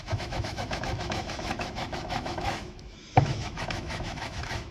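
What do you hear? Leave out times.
Scrubbing at van-lining carpet to lift specks of glue overspray with tar and glue remover: a steady rasping rub in long spells with short pauses, and a few sharp knocks.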